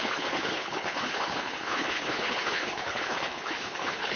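Firecrackers going off in rapid succession, a dense, unbroken crackle of bangs typical of a long string of crackers burning through.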